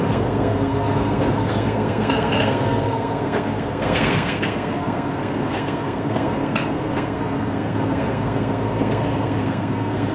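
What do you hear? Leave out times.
Mercedes-Benz Citaro G articulated city bus heard from on board while driving.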